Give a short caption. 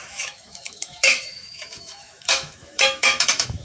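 Metal ladle stirring a metal pot of kanji: irregular sharp clinks and scrapes against the pot, several ringing briefly.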